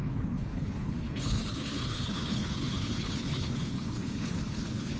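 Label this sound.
wind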